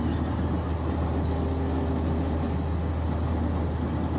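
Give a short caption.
Cummins ISC diesel engine of a 1999 NovaBus RTS transit bus, heard from inside the bus.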